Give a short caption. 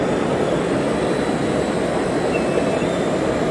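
Radio-controlled 1:8 Liebherr 954 model excavator working its hydraulics: a high whine from its pump and motors that shifts in pitch and breaks off as the boom and bucket move, over a steady din of hall noise.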